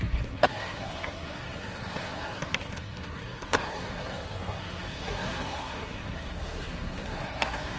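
Skateboard wheels rolling over a concrete bowl, a steady rumble, with a few sharp clacks of the board about a half and three and a half seconds in. Near the end the rolling gets louder as a skater passes close by.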